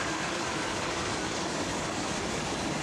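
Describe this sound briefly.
Freight train cars rolling past on the rails, a steady rumble and clatter of wheels.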